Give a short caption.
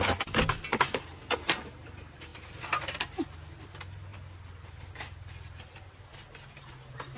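Knocks and clatter of gear being handled and set down (a small water pump, a plastic bucket and a hose), with footsteps on grass.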